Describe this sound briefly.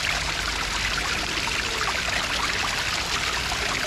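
Running water, splashing steadily and evenly, with a low rumble underneath.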